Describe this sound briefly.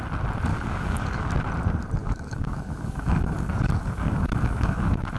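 Wind buffeting the microphone of a camera riding along a wet road, a steady loud rumble mixed with the hiss of tyres on wet tarmac and small ticks of rain drops.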